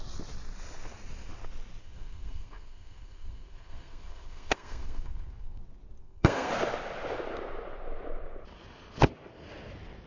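Blackboxx Vogelschreck single-shot ground-to-air bomb tubes firing: three sharp bangs a couple of seconds apart, about four and a half, six and nine seconds in. The middle bang is the loudest and is followed by a hiss that fades over about two seconds.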